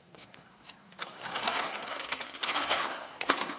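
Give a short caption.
An old paper catalogue being handled on a dusty wooden surface: a few sharp clicks and knocks.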